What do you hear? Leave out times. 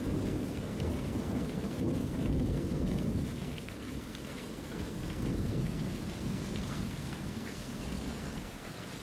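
Steady heavy rain drumming on a corrugated metal roof.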